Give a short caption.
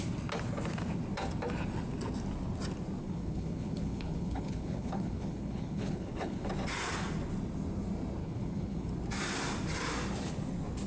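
A screwdriver backing screws out of a DTG printer's sheet-metal capping-station bracket: a few small metallic clicks.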